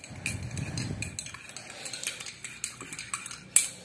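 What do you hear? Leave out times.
Metal spoon clinking against a cup in a long run of irregular sharp taps, as sugar is stirred into coffee.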